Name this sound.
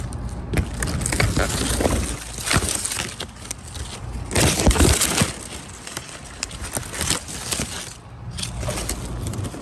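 leaves rustling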